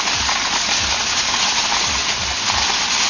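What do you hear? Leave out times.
Shopping cart being towed fast over a gravel road: a steady rushing noise full of constant rattling from the cart's wheels and wire basket shaking on the rough surface.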